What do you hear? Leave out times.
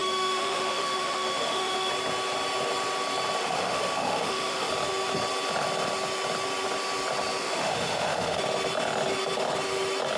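Electric hand mixer switching on and running steadily, beating raw eggs in a bowl.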